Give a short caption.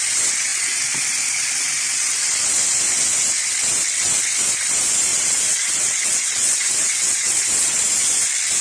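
Angle grinder running steadily, its disc grinding on rusty steel with a harsh hiss.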